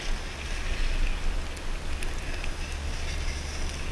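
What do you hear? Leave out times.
Wind rumbling on the microphone of a camera riding up on an open chairlift.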